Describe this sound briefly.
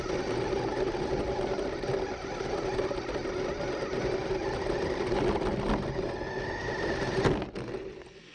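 Carrera RC Big Rock monster truck's electric motor and gearbox whining steadily as it drives over grass and rough asphalt, heard from a camera mounted on the truck.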